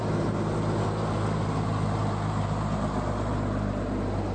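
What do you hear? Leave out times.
Heavy roadside traffic: diesel truck engines and motorcycles passing close by in a loud, continuous mix.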